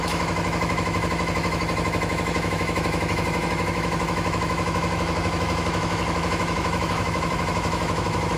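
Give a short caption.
A motor running with a steady, unchanging hum, with a few faint clicks on top.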